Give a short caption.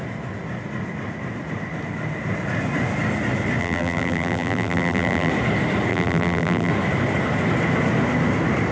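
Twin WDM-3A diesel-electric locomotives pull away and pass close by under power, their ALCO diesel engines running with a deep rumble and a steady high whine.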